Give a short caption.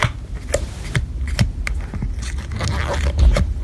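Slime being poked and squeezed by hand, its trapped air pockets popping with sharp clicks and crackles.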